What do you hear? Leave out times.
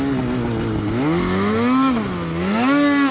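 Snowmobile engine revving up and down over and over while being ridden.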